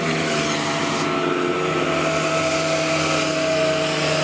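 Mitsubishi Canter dump truck's engine running at a steady, even pitch as the truck drives along, swelling slightly about four seconds in.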